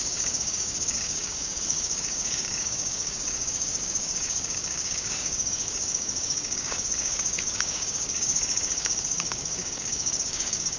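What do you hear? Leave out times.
A steady, high-pitched insect chorus, with faint repeated strokes of a deshedding brush rasping through a dog's coat.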